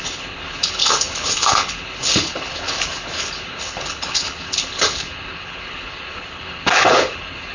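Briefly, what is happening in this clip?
Hands unwrapping and opening a 2016 Panini Black Gold football card box: scattered crinkling and clicks of the wrapper, cardboard and gold foil packs being handled.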